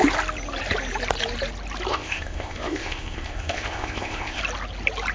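Lake water lapping and trickling gently, with faint distant voices now and then.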